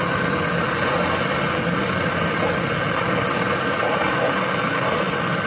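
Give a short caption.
Gas brazing torch flame burning with a steady rushing hiss on the copper refrigerant lines at the compressor.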